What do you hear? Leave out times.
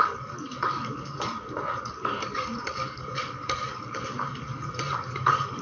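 Frying in a wok: a steady sizzle, with a metal spatula scraping and knocking against the pan at irregular moments.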